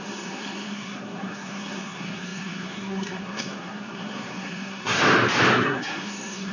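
AK-47-style gun firing about four and a half seconds in: one loud report that peaks twice within under a second. Two faint clicks come shortly before it, over a steady low hum.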